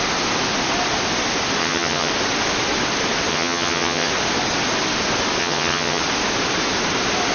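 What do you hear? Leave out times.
Steady, even rush of whitewater pouring through the creek's bedrock rapids.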